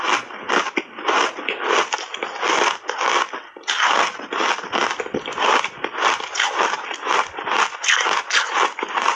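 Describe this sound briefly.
Close-up crunching and chewing of refrozen ice chunks dusted with matcha powder, the ice cracking between the teeth in a rapid, continuous run of crisp crunches, picked up close by a clip-on microphone.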